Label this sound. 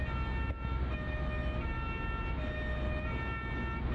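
siren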